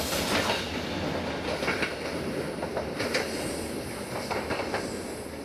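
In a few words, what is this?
train horn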